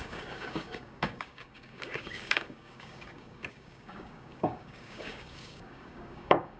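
A cardboard gift box being handled and unpacked on a hard table, with rustling and a few sharp knocks as items are set down. The loudest knock comes near the end.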